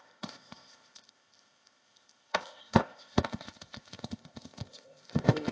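Computer keyboard keys clacking and mouse buttons clicking in a run of sharp taps: a few scattered strokes at first, then quicker clusters about two and a half seconds in and again near the end.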